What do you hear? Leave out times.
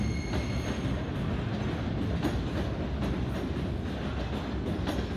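Freight train's container flat wagons rolling past with a steady, loud rumble and clatter of wheels on the rails, with a few brief high squeals.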